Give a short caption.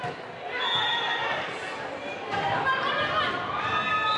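Indoor volleyball play echoing in a large gym: sharp slaps of the ball being hit, mixed with players calling and shouting.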